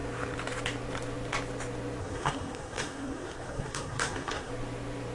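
Plastic Blu-ray case being handled, a string of irregular sharp clicks and taps as the disc is worked free of its hub, over a faint steady room hum.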